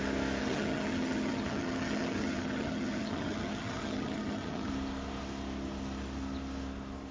Soundscapes > Nature
A recording of a small boat passing by on a canal.
ambience, recording, Field, boat, canal, small